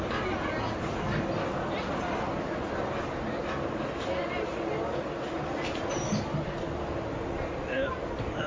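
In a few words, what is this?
alpine coaster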